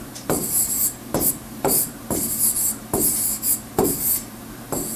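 Stylus writing on a tablet screen: a sharp tap about twice a second as each stroke lands, with short scratchy strokes between the taps.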